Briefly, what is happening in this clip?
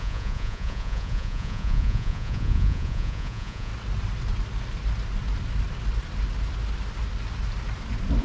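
Heavy thunderstorm: steady rain with rolling thunder rumbling underneath.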